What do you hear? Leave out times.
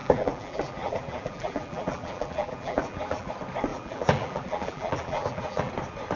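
Wooden spoon beating thick cornmeal mush in a nonstick pot.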